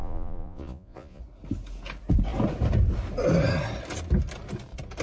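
Scattered knocks, clicks and rustling of someone moving about and handling things inside a car's cabin, with a brief breath-like vocal sound about three and a half seconds in. The tail of a revving car engine fades out right at the start.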